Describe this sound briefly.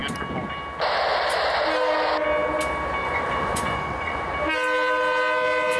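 BNSF GE diesel locomotives, an AC4400CW leading, sounding a multi-tone air horn in a series of blasts for a grade crossing.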